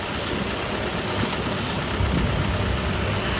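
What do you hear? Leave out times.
Diesel engine of a Kubota 70 rice combine harvester running steadily, with wind on the microphone.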